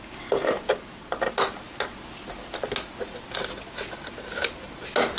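Screwdriver turning out a small screw holding a clock dial: light, irregular metal clicks and scrapes, with a sharper click about five seconds in.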